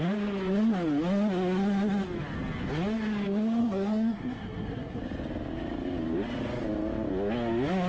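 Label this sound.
motocross bike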